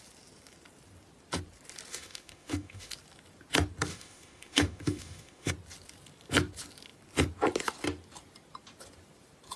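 Fingers pressing and poking bubbly slime packed in a plastic tub, with trapped air pockets popping in a series of sharp pops about once a second.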